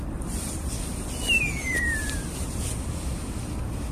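A starling gives one clear, falling whistle about a second in, sliding down in pitch over about a second, against a steady low rumble.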